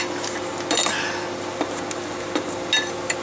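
Metal hand tools and a spanner clinking against an engine's cooling fan and pulley: about half a dozen scattered sharp clinks.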